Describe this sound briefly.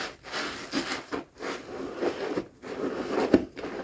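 Wet, foamy squishing and crackling of a green scouring sponge being kneaded and squeezed by hand through soaked, mushy soap and lather, in repeated bursts with short pauses.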